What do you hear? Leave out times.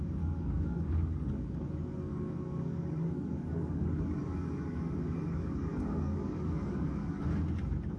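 Cat 568 log loader's diesel engine running steadily under hydraulic load while the grapple swings and stacks pulp logs onto a log truck.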